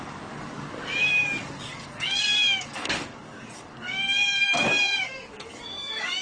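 Domestic cat meowing four times, each call rising and falling in pitch, the third one long and drawn out. A couple of sharp clicks come between the calls.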